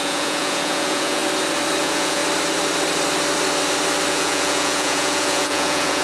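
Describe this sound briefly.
A Makita stationary woodworking machine's electric motor starts and runs with a steady whine.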